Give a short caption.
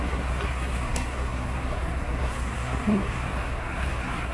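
Airport apron shuttle bus running, a steady low engine rumble with faint voices.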